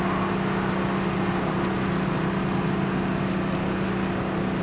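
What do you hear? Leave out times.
Steady low mechanical hum, one even drone that does not change.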